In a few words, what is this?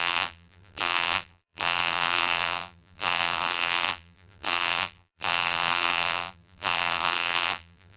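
cordless drill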